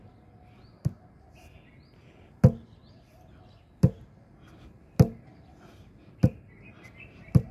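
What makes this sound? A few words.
hand strike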